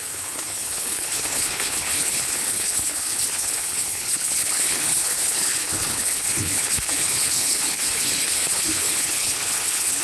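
Mushrooms sautéing in oil in a frying pan: a steady, high sizzling hiss, with a few soft knocks of the metal spatula stirring them about five and a half to six and a half seconds in.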